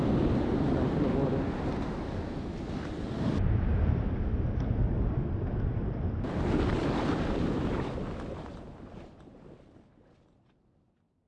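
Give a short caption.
Surf washing onto a beach.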